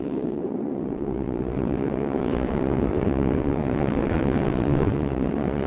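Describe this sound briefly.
Heavy Lake Michigan storm surf crashing against a pier: a steady rumbling wash of breaking waves with wind on the microphone, swelling briefly louder a few times as bigger waves hit.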